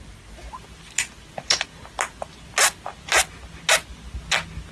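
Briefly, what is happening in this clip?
Baby's mouth smacking and clicking while tasting a lemon.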